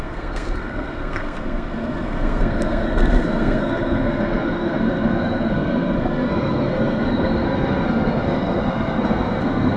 Binckhorst, Laak, The Netherlands - hot air vent
hot air vent recorded with sennheiser ME-66